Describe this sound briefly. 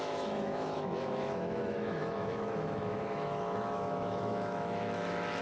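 Racing powerboat engines running at high revs.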